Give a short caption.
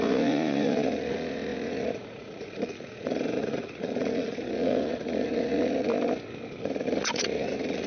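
Enduro motorcycle engine climbing a rough trail, revving up and down as the throttle opens and closes, with knocks and rattles from the bike over the rocky ground.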